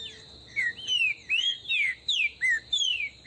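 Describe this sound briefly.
Green-winged saltator (trinca-ferro) singing in four bouts of quick sliding notes, over a steady high insect drone.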